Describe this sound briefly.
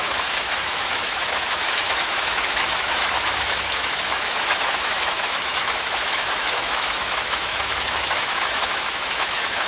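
Steady rain, an even hiss that does not let up, with a faint low rumble coming and going underneath.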